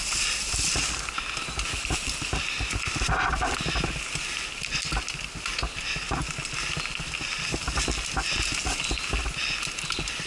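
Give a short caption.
Mountain bike rolling down a dirt singletrack, its tyres on the trail and its chain and frame rattling with a stream of small clicks and knocks over bumps.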